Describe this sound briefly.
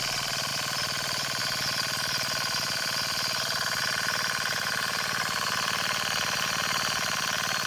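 Doll toy steam engine running under steam, with a steady hiss as its flywheel spins.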